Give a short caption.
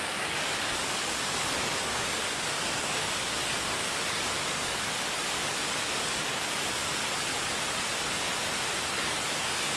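Steady rushing noise of an aircraft in flight, even and unchanging throughout.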